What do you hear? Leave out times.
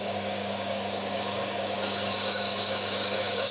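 Bench belt grinder's electric motor starting and running with a steady hum while steel is pressed to the belt.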